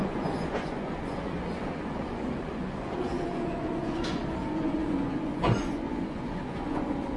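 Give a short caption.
JR Kyushu 811 series electric multiple unit heard from on board as it slows.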